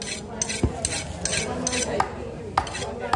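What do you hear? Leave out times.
A curved steel blade scraping the large scales off a giant mullet on a wooden board, in quick repeated strokes.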